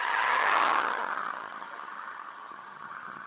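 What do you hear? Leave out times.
A motor vehicle passing by at speed.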